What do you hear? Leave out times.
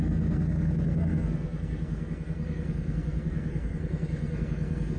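2024 Ford Mustang GT's 5.0-litre Coyote V8 idling steadily, with no revving.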